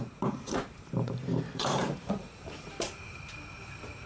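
Kitchen knife chopping a carrot on a plastic cutting board: a few irregular knocks over the first three seconds. After that a faint steady high whine runs on.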